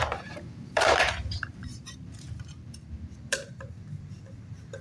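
Flat-pack particleboard desk parts being handled: two brief scuffs in the first second and a half, then scattered light clicks and taps, one sharper about three and a half seconds in.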